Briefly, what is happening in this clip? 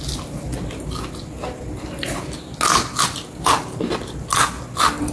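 Close-miked crunching bites and chewing of raw vegetables.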